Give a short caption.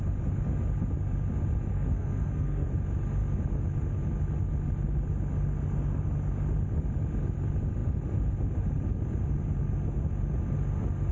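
BMW R1200RT's boxer-twin engine running steadily while the motorcycle cruises on the open road.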